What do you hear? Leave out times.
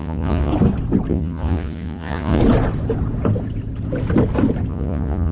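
Small open fishing skiff on the water: a steady low hum from the idling outboard motor, water slapping at the hull and a few scattered knocks.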